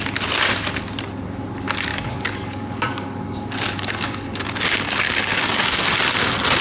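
Thin disposable plastic piping bag crinkling and rustling as it is handled and filled with choux dough. A few crackles come early, then a dense stretch of rustling about four and a half seconds in.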